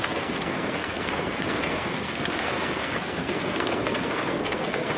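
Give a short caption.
Water gushing from a fish-stocking truck's tank outlet and splashing into the lake, with fish dropping into the water: a steady, loud rush.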